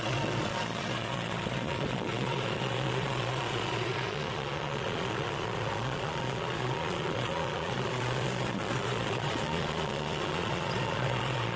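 Suzue M1503 small tractor's engine running at a steady speed, pulling a loaded trailer through deep mud.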